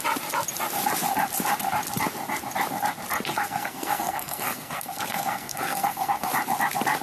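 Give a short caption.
A dog panting in quick, steady breaths.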